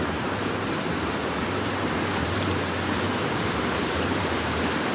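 Steady rushing of a river flowing over its bed, an even hiss of moving water with no breaks.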